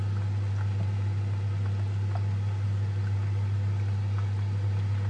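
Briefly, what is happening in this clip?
Acarajé fritters of black-eyed-pea batter sizzling and bubbling as they deep-fry in hot dendê oil, flaring louder a few times as more fritters go into the oil. A steady low hum runs underneath.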